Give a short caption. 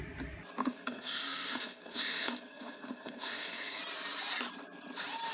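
A cordless drill drilling pilot holes in a wooden disc: six short runs of the motor, each spinning up and winding down, after some faint clicks as the bit is changed in the chuck.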